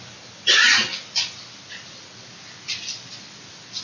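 A single cough about a second in, loud and brief, then only faint room noise with a couple of small clicks.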